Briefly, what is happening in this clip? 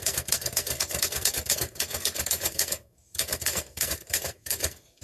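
1969 Remington Ten Forty manual portable typewriter being typed on.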